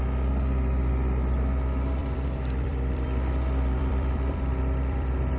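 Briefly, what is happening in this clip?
Volvo excavator's diesel engine running steadily under load while its skeleton bucket digs through soil and dry stalks, with a few brief cracks of stalks and roots breaking.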